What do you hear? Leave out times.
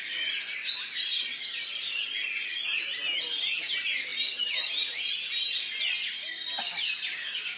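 Many caged oriental magpie-robins singing at once: a dense, unbroken chorus of quick, overlapping warbling phrases, with faint voices of people underneath.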